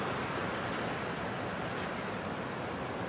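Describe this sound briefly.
Steady wash of ocean surf, slowly swelling and easing, with a few faint clicks.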